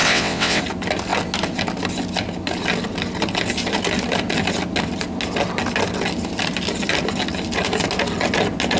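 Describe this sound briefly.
A screwdriver stirring fiberglass resin in a small plastic tub.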